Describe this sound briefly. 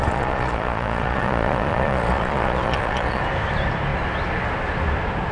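Steady, distant engine hum.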